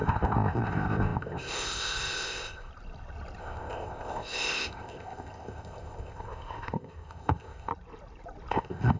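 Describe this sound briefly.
Scuba diver breathing through a demand-valve regulator underwater.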